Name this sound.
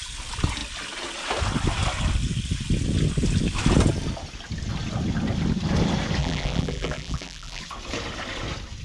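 tap water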